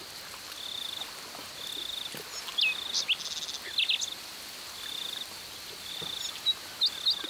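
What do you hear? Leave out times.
Evening outdoor wildlife ambience.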